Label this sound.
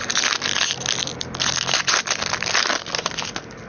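foil wrapper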